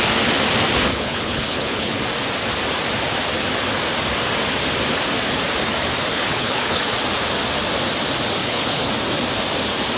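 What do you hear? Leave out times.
Steady rushing hiss of waterfalls pouring down a cliff into a pool.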